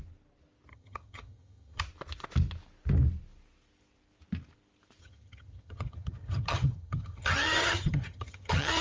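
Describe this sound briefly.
A cordless drill/driver running in several short bursts, its motor pitch rising and falling with each trigger pull as it drives the housing screws into a Bosch GBH 18V-EC rotary hammer.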